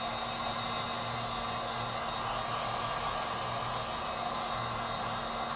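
Electric heat gun running steadily, its fan blowing hot air onto an iPod touch's display glass to warm the adhesive: an even rushing hiss with a faint low hum.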